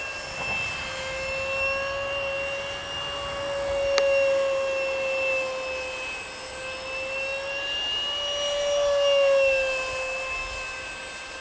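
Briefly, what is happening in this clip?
Electric ducted fan of a radio-controlled F-35 model jet whining in flight, a steady tone whose pitch drifts gently up and down as the jet flies about.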